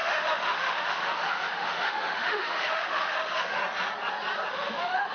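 Studio audience laughing, a long wave of many voices together that begins to die down near the end.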